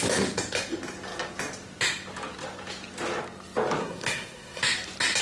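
Scattered light clicks, taps and short scrapes of small metal parts being handled, as multimeter probes and leads are set against the compressor's terminal pins for a resistance test.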